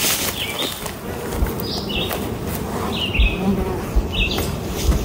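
Honeybees buzzing faintly around a freshly opened nuc box and hive, a steady low hum.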